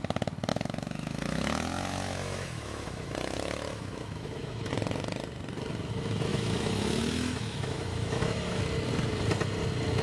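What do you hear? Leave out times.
Classic trials motorcycle engine running and being revved up and down as the bike climbs a wooded section.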